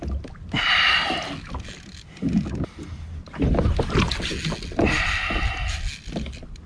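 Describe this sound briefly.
Shimano Ocea Jigger conventional reel cranked hard against a heavy fish on a deeply bent jigging rod, under irregular surges of wind buffeting the microphone and water moving against the kayak, with short clicks and a few brief bursts of hiss.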